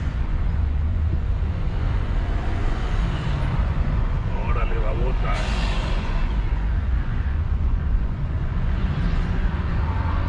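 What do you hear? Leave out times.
Road noise of a car driving in city traffic, heard from inside the car: a steady low engine and tyre hum.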